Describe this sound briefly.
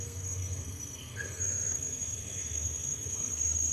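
Insects droning at a steady high pitch, over a low, wavering rumble.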